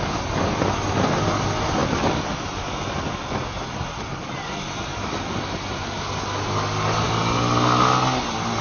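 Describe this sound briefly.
Honda CBR125 motorcycle's single-cylinder four-stroke engine under way.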